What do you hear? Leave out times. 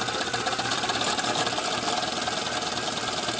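A motorized line-spooling machine running steadily, winding braided fishing line from a supply spool onto a conventional reel. A leather-gloved hand presses on the spinning supply spool to keep the braid under tension.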